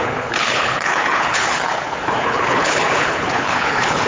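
Hockey rink ice sounds: skate blades scraping the ice in several short strokes, with sudden knocks of sticks or pucks.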